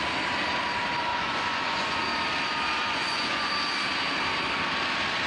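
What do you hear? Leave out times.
Handley Page Victor K2 tanker taxiing slowly with its four Rolls-Royce Conway jet engines running.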